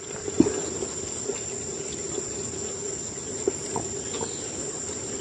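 Insects trilling in one steady, high, unbroken tone, with a few faint taps.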